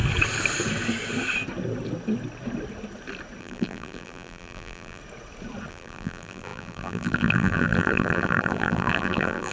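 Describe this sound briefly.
Scuba breathing through a demand regulator heard underwater.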